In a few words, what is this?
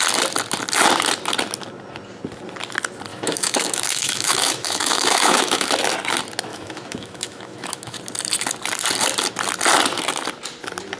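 foil wrapper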